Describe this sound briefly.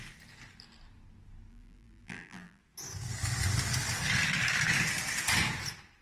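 Lego 7755 12-volt train running along plastic Lego rails, its motor and wheels making a steady mechanical whirr that comes in several swells broken by short quiet gaps.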